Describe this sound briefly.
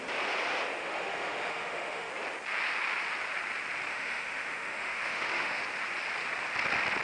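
Airflow rushing over a paraglider pilot's harness-mounted camera microphone in flight: a loud, steady rush of wind noise that swells and eases.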